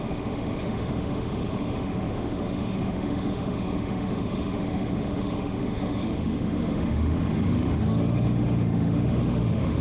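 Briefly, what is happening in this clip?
Mercedes-Benz Citaro G articulated city bus heard from inside the passenger cabin, its diesel engine running steadily.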